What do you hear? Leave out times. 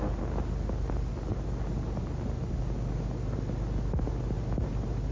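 Steady low hum and hiss of an old film soundtrack.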